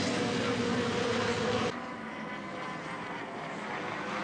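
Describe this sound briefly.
Superbike racing motorcycles at full throttle.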